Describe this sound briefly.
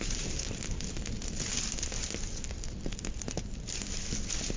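Fire crackling, with many irregular sharp pops and snaps over a soft hiss.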